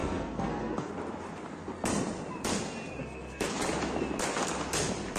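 A ground-lit Diwali firework firing shots in quick succession, about two a second, starting about one and a half seconds in. Faint whistles run between the cracks.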